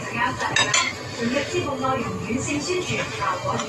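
A metal spoon clinks twice, sharp and short, against a ceramic bowl about a second in, over faint background voices.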